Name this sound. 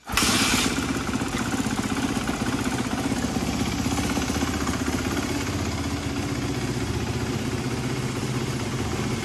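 motorcycle engine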